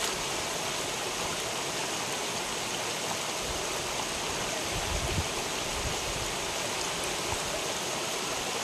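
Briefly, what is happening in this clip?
Shallow rocky stream rushing steadily over stones and a small cascade.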